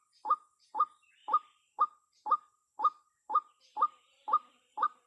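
White-breasted waterhen calls: a short 'kwak' repeated evenly about twice a second, the bird's monotonous call and the one used as a lure in waterhen trapping.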